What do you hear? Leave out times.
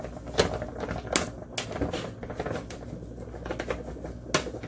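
A bag of pancake mix crinkling and crackling as it is tipped and shaken, the flour pouring out into a glass bowl.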